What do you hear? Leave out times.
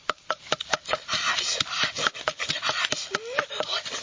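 Wooden pestle pounding chilies and spices in a wooden mortar.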